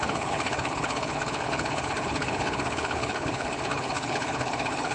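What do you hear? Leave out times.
JCB backhoe loader's diesel engine running steadily while the backhoe arm digs gravel and swings to load it into a tractor trailer.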